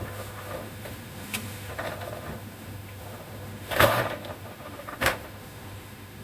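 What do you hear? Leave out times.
Scattered light knocks and scuffs of small things on a desk.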